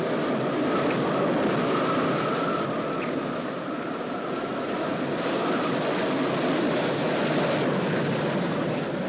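Storm wind and heavy seas on a ship's deck: a steady rushing noise, with a faint wavering whistle that comes and goes.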